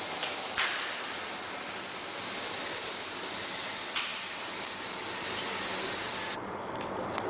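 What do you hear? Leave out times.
YFML920 semi-automatic roll laminator running.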